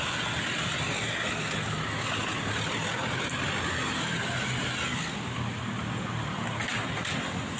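Roadside traffic: passing vehicles and engines running steadily with a low hum. Two short sharp clicks a little after six and a half seconds in.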